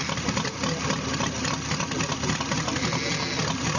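Model aircraft piston engine running at a steady speed.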